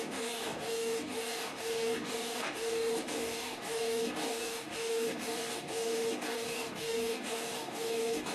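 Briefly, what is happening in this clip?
Canon PIXMA MG2551S inkjet printer printing its print head alignment pattern.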